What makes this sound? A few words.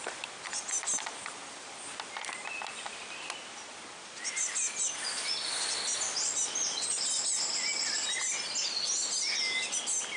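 songbird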